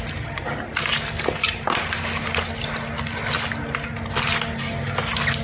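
A hand squishes and turns raw chicken pieces in a stainless steel bowl, with sharp clicks and knocks as the pieces hit the metal, the loudest about one and a half seconds in. A faint steady hum runs underneath.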